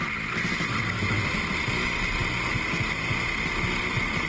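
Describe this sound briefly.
Go-kart engine running at racing speed, heard from a camera mounted on the kart, with heavy wind noise on the microphone.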